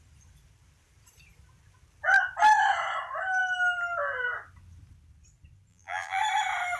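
A rooster crowing twice, each crow about two seconds long and stepping down in pitch near its end.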